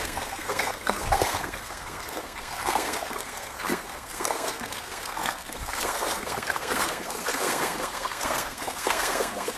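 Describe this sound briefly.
Floodwater splashing and sloshing, pushed through at slow speed, with irregular louder splashes; it starts abruptly just after the opening.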